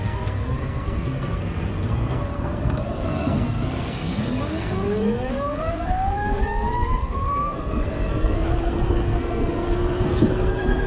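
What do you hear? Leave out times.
Go-kart engine accelerating hard.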